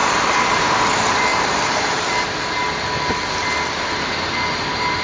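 Steady outdoor background rumble and hiss with a thin, steady whine running through it.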